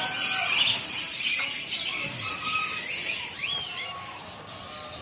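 Many caged songbirds chirping and twittering at once, a dense mix of high, overlapping chirps and trills with a rising whistle about three and a half seconds in.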